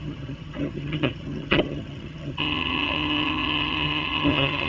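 A couple of faint clicks as the plug goes in, then, about two and a half seconds in, a faulty 19 V laptop power adapter under load gives a steady, high-pitched electrical whine made of several tones. The adapter is putting out only about 16–17 V instead of 19 V, and the repairer suspects that the noise comes from its transformer.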